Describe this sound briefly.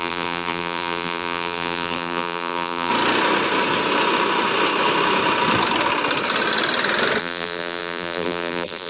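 Massey Ferguson 9500 tractor's diesel engine running steadily under load while pulling a two-disc plough through the soil.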